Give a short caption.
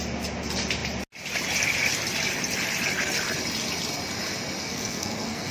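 Water from a garden hose pouring into a plastic bucket, gushing and splashing as the bucket fills and spills over.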